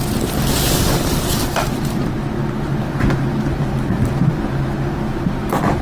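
Rustling and a few sharp clicks from handling takeout food containers, loudest as a pair of clicks near the end, over a steady low hum in the room.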